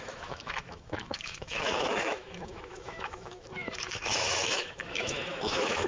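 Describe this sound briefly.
Spicy glass noodles (vermicelli) slurped in loud, close bursts.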